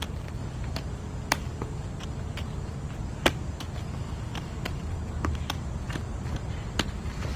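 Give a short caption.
Juggling balls landing in the hands: soft, irregular slaps and clicks as each catch is made, some louder than others, over a faint quiet background.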